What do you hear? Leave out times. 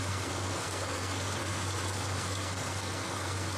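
Beef, potatoes and vegetables frying in a large pan: a steady sizzle, with a low hum running underneath.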